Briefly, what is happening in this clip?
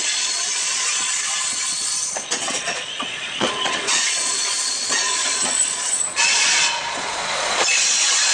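Passenger multiple-unit train passing on a curve, its wheel flanges giving high-pitched squeals that come and go over the clatter of wheels on the rails.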